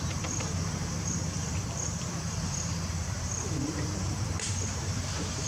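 An insect chirping high and evenly, about every three-quarters of a second, over a steady low rumble. One sharp click stands out about three-quarters of the way through.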